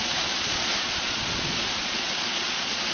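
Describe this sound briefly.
Many floor-level fountain jets shooting up and splashing back onto wet paving: a steady hiss of falling water.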